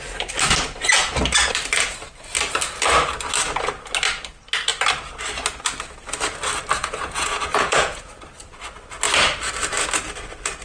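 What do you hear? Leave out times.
Scattered clicks and taps of hand work.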